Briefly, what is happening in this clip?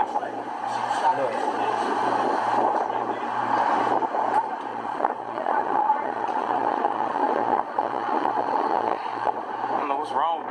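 City street sound from a handheld outdoor recording: passing traffic and indistinct voices.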